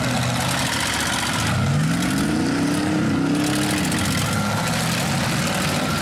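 Demolition derby cars' engines running hard, one revving up in a rising whine about one and a half seconds in, holding high for a couple of seconds, then dropping back.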